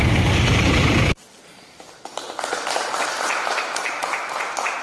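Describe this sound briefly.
Motorcycles and cars passing in street traffic, their engines running with a loud, steady low rumble and short horn toots.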